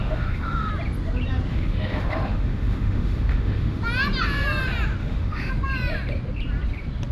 文昌休閒公園, Bade Dist., Taoyuan City - Children play with their father
in the park, Children's play area, Children play with their father, Birds, traffic sound
Bade District, Taoyuan City, Taiwan